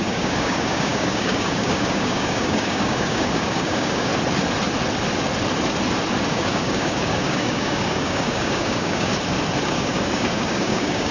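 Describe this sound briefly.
Small waterfall in a rocky stream, water rushing and splashing steadily.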